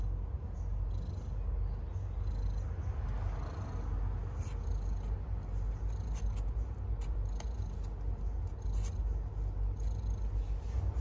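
Tabby mother cat purring steadily while nursing her newborn kittens: a continuous low rumble. A few faint clicks come in the second half.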